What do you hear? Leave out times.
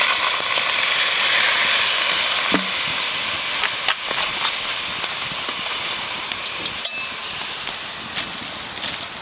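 Food frying in butter in a cast-iron pan over a campfire.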